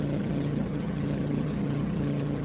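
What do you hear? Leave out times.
Long-tail boat's engine running steadily at cruising speed, an even droning pitch that does not change, with faint water hiss underneath.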